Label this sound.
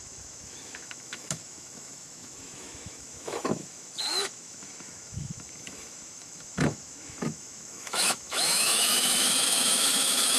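cordless drill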